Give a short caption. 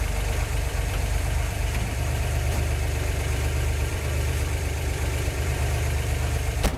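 1949 Chevy 3100 pickup running in gear on jack stands with its rear wheels spinning free.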